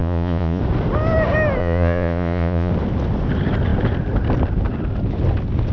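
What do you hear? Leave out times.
Wind buffeting an action camera's microphone while a Marin hardtail mountain bike rolls fast over a dirt woodland trail, its tyres running on the ground, with knocks and rattles over bumps.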